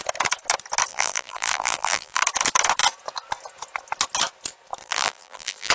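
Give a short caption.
A hammer clinking and scraping against an old wooden board, with knocks and clatter as the boards are handled.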